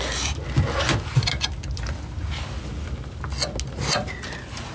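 Light scrapes and a few sharp clicks of a hand rubbing and tapping over the pitted, delaminating aluminium hull plate and loose metal grit.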